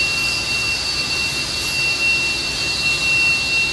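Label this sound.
roll manipulator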